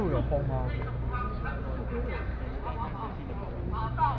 Zhongshan S. Rd., Taipei City - Protest
Sunflower Movement, More than fifty thousand people attended, All the streets are packed with people nearby